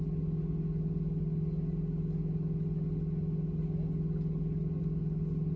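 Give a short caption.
Steady cabin drone inside a Boeing 737-800 taxiing on the ground, its CFM56-7B engines running at low taxi power, with a constant low hum that does not change.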